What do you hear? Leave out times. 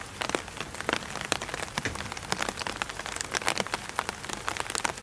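Steady rain pattering.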